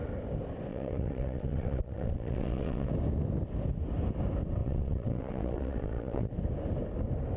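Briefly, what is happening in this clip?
Longboard wheels rolling fast on asphalt, heard from a helmet-mounted camera.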